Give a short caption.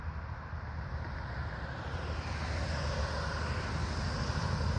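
Road traffic passing with a low engine rumble that grows louder as a column of motorcycles approaches.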